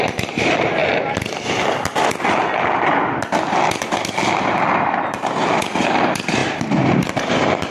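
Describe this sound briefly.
A multi-shot aerial firework cake, rated at 250 shots, firing continuously: shells launch one after another and burst overhead in a dense, unbroken run of rapid bangs and crackling.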